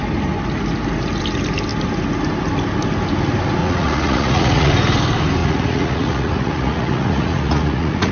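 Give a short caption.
Chicken vadas sizzling as they deep-fry in a kadai of hot oil, a steady dense hiss with a few clicks.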